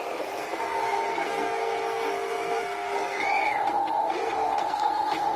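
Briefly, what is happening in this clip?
Small electric motors of a Huina RC dump truck whining as its tipper bed lowers. The steady whine switches between a lower and a higher pitch a few times.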